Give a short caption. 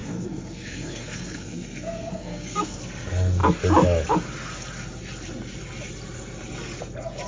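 Pull-out sink sprayer running a steady spray of water over a capuchin monkey's wet fur in a sink, with splashing into the basin.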